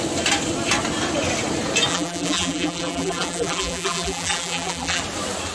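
Two metal spatulas scraping and clinking against a large wok in quick, irregular strokes while oyster omelette fries with a steady sizzle underneath.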